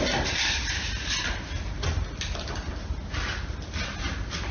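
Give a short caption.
Metal putty knives scraping and spreading filler over painted wall mouldings: a series of short scrapes and light taps.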